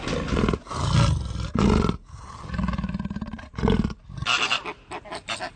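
Leopard roaring in a series of low, rasping bursts about a second apart. About four seconds in, shorter, higher honking calls of flamingos take over.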